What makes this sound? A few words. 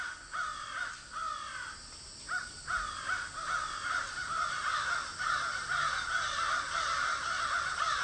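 bird flock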